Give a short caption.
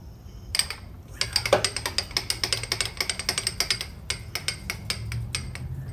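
Milling machine table hand crank being turned, its handle and lead screw clicking and rattling.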